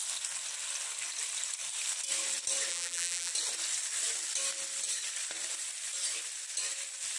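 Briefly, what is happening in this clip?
Oil sizzling in a wok as sliced red onion, garlic and tomatoes fry, with a metal spatula scraping and clicking against the pan as it stirs.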